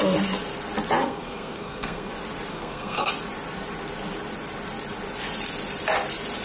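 Sago-coated potato cutlets shallow-frying in a pan, a steady sizzle that grows louder near the end as oil is spooned in around them. A few knocks and clinks of a steel spoon and bowl on the pan.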